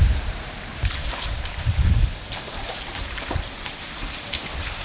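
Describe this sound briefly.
Cars driving slowly along a rutted, waterlogged dirt road, engine rumble and tyres in mud and puddles.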